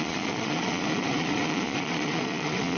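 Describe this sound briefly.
JCB 3DX backhoe loader's diesel engine running at a steady pitch while the rear backhoe arm digs soil.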